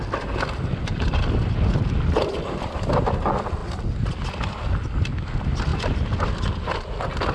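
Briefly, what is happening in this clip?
Mountain bike descending a rough trail, with wind rushing over the action-camera microphone and the tyres and frame giving a constant run of rattles, clicks and knocks.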